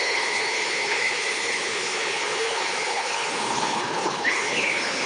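Steady outdoor ambient noise in the trees, with a few short, high chirping calls in the last second or so.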